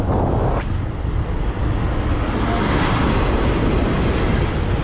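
Steady wind rush and road noise of a vehicle driving across a bridge, heard from inside the moving vehicle, swelling slightly about halfway through.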